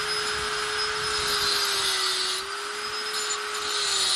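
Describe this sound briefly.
Electric motor spinning up sharply and running at a steady high whine.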